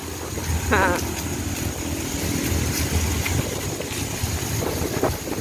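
Steady low rumble of a pet trolley's wheels rolling over wet asphalt, mixed with wind buffeting the microphone. A brief pitched vocal sound comes about half a second in.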